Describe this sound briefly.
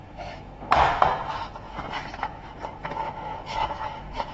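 Soft handling noises as bread dough is set into a black metal bread pan.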